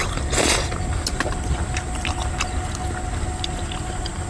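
Two short slurps of noodles in the first second, then soft chewing with scattered small clicks, over a steady low rumble.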